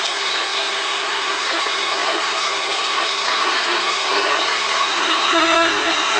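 Small computer cooling fan running with a steady whir and hiss, a few steady hums riding on it, and one light click shortly after the start.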